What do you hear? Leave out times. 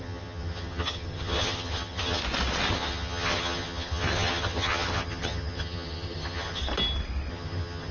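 Bare feet stepping through dry leaf litter and brushing past undergrowth.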